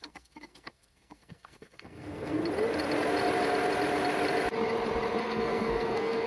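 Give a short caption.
Metal lathe running, its motor and headstock gearing giving a steady whine as it spins a workpiece held between centers.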